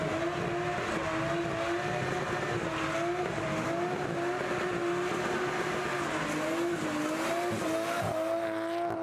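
Car engine held at high, slightly wavering revs while the rear tyres spin in a smoky burnout, with tyre squeal over it.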